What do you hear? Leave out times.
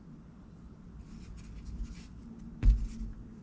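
Scissors cutting a pipe cleaner and being put down on a table.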